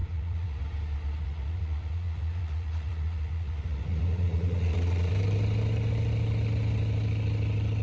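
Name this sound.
vehicle engine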